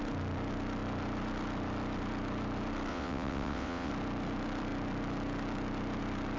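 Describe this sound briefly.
Tractor engine idling steadily at close range.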